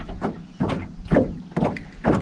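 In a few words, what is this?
boat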